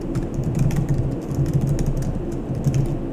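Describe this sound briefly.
Typing on a computer keyboard: an irregular run of quick key clicks as a line of code is entered.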